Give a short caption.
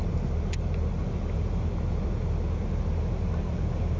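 Bass boat under way, its Mercury ProXS four-stroke outboard running steadily with wind and water rush.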